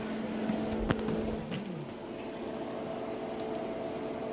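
Electric fan running with a steady hum and whir, turned on to clear the strong cinnamon-oil fumes. A single light knock sounds about half a second in.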